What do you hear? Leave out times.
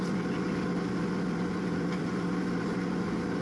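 Steady, loud drone of running machinery in a mechanical equipment room, with a strong low hum.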